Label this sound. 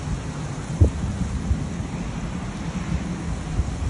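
rain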